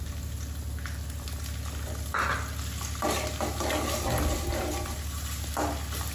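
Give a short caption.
Metal ladle stirring sliced onions frying in a metal kadai, with irregular clinks and scrapes against the pan over a light sizzle.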